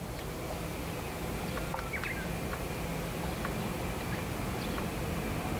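A few short bird chirps, a small cluster about one and a half seconds in, over a steady low rumble.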